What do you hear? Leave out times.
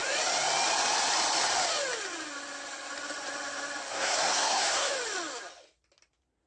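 Handheld electric drill spinning the crankshaft of a model V8 engine, its motor speeding up and slowing down so the whine rises and falls in pitch.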